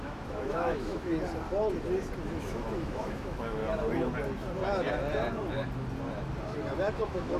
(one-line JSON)
{"title": "caffe, via di Romagna, Trieste, Italy - triestine dialect", "date": "2013-09-05 11:24:00", "description": "coffee bar close to the street, seniors talking triestino and enjoying ”nero”\nproject ”silent spaces”", "latitude": "45.66", "longitude": "13.78", "altitude": "13", "timezone": "Europe/Rome"}